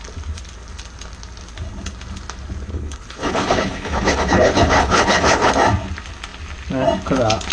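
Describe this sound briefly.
Cast iron skillet shaken and slid on the range hotplate.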